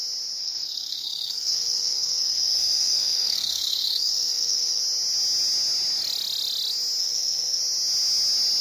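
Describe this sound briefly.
Cicada singing.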